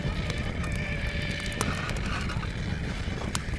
Opechensky Posad, Novgorodskaya region, Russia - Opechensky Posad August 07 2011 night
Night recording of camp-fire in small Russian town.